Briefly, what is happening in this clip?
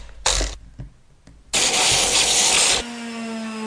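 A few handling knocks.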